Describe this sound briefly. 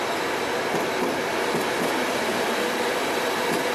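Intercity passenger coaches rolling past on the rails as the train pulls out, the wheels clattering over the track.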